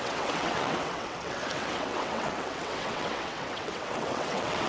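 Small waves lapping against a flat rocky shoreline, a faint, steady wash of water.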